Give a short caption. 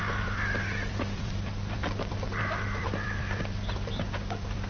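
Crows cawing off and on, one or two short caws at a time, with scattered faint clicks over a steady low hum.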